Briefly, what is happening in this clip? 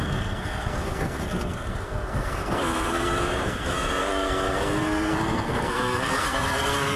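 A 2015 KTM 125 SX's single-cylinder two-stroke engine, ridden hard: it revs up, drops back at each shift, and revs up again several times.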